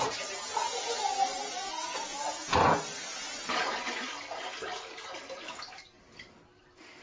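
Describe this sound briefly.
Water running steadily while a metal drain-cleaning fitting is rinsed at a washbasin.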